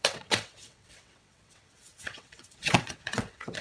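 A deck of numerology oracle cards being shuffled by hand, in two spells of quick card-on-card strokes with a lull of about a second between. Several cards spill out of the deck.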